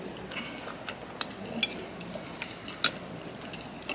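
A person chewing a mouthful of chicken Alfredo pasta, soft mouth sounds with a few short sharp clicks.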